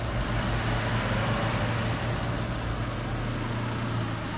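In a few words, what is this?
car engine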